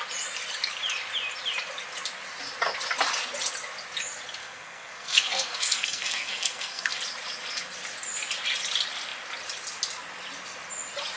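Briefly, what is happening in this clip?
Water running steadily. Birds chirp over it.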